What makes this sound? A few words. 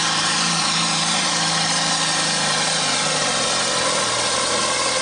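tractor engine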